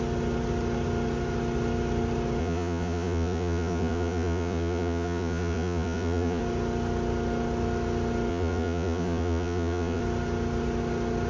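A small engine or motor running steadily at constant speed: an unchanging hum with several fixed tones.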